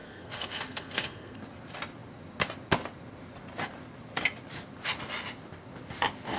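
Thin-gauge sheet-metal body panels clicking and tapping lightly as a hand shifts and lines them up on a tabletop: scattered, irregular ticks, with two sharper clicks about two and a half to three seconds in.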